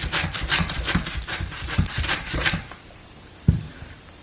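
Russet potato being pushed with a gripper across the blade of a handheld mandoline slicer, with quick scraping cuts at about three or four strokes a second. The strokes stop a little under three seconds in, and a single knock follows.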